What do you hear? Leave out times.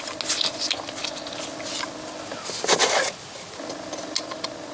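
Plastic screw cap of a motor-oil bottle being unscrewed and its tamper-evident ring broken off: a long run of irregular sharp clicks, snaps and crackles of plastic, with gloved fingers rubbing on it. A faint steady hum lies underneath.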